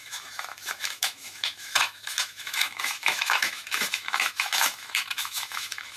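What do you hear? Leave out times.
Paper crinkling and rustling as hands fold, crease and pull open a folded paper boat, in irregular crisp crackles with a couple of brief pauses.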